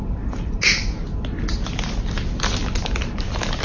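A nail nipper snaps through a thick fungal toenail with one sharp click just under a second in, followed by a run of small clicks and crinkles from a plastic specimen bag being handled.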